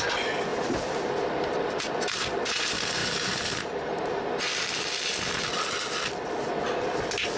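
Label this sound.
arc welder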